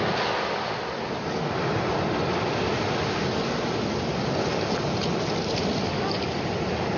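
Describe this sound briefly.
North Sea surf breaking on a sandy beach.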